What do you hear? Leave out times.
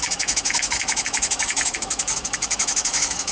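Tiny electric drive motor and gears of a micro radio-control toy duck, a high-pitched buzz of very rapid ticking. It stops and starts several times as the duck is driven in short bursts.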